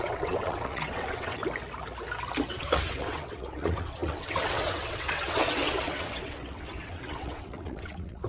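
Calm sea water lapping and trickling around a catamaran's hull, with a few soft irregular splashes.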